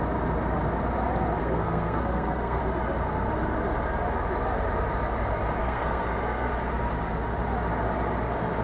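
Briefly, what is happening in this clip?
Busy city street traffic: cars and city buses passing through an intersection with a steady engine and tyre rumble, mixed with the voices of people on the sidewalk.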